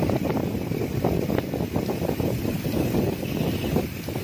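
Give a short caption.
Wind buffeting the microphone of a camera moving along with cyclists, a gusty rumble that rises and falls.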